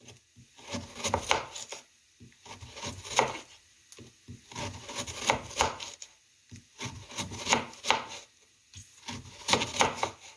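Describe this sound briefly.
Kitchen knife slicing a raw carrot on a wooden cutting board.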